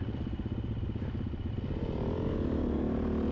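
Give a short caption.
Dirt bike engine idling steadily.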